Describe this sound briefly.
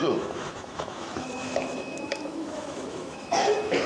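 A person coughing.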